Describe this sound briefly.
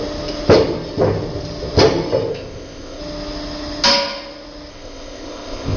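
Granite stones knocking and scraping on the steel table of a hydraulic stone splitter as they are shoved into place, with sharp knocks scattered throughout. Under them the machine hums steadily.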